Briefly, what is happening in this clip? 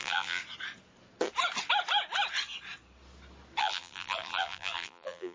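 Small dog barking in quick, high-pitched yips, in three bursts. After a cut, a few lower, falling whines from another dog.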